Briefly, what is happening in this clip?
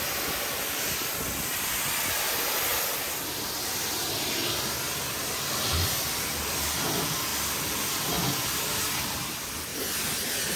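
Pressure-washer jet hissing steadily as it rinses snow foam and mud off a car's bodywork, rising and falling a little as the lance moves.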